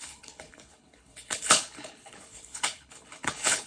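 Packing tape being ripped off a cardboard shipping box in several short, sharp tears, the last few coming close together near the end.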